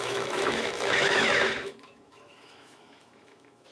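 Cordless drill spinning a grain mill's rollers for about two seconds, the motor pitch rising as it speeds up, then stopping.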